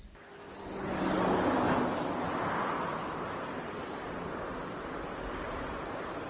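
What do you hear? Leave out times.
Road traffic with heavy lorries passing.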